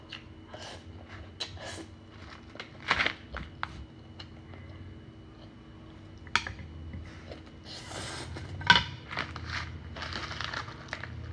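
A person eating instant noodles close to the microphone: noodles slurped off chopsticks and chewed, with irregular short crunches and clinks of chopsticks on the bowl. Near the end a crisp noodle piece is bitten.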